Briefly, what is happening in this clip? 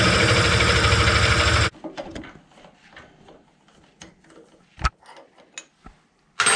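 Benchtop mill-drill running, its bit drilling a balance hole into a two-stroke crank's steel counterweight.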